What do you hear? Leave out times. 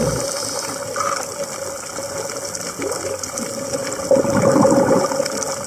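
Underwater sound on a night scuba dive.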